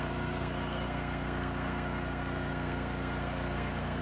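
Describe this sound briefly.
Honda-engined gas pressure washer running steadily while its wand sprays the building's siding.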